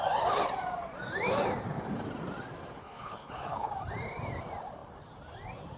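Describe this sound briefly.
Electric radio-controlled trucks running on a dirt track: motors whining up and down in pitch as they accelerate and back off, with tyres scrabbling and throwing loose dirt.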